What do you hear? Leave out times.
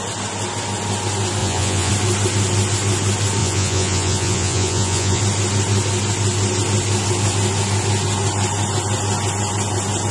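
Electric vertical feed mixer running with a steady motor hum.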